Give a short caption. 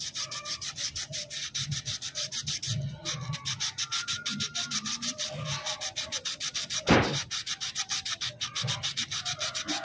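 Sandpaper held by hand against a motorcycle camshaft spinning in an electric drill, rasping in a fast even rhythm as the ground cam lobe is smoothed to a finish. The rubbing stops briefly and starts again several times.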